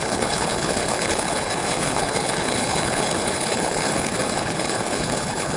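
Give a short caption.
Stick-welding arc of an E6010 electrode running a downhill root pass at about 85 amps: a steady crackling hiss that goes on without a break.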